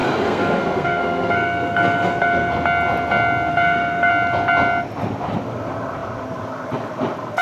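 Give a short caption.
Japanese level-crossing warning bell ringing in its regular repeating pattern, over the rumble and rail-joint clatter of trains.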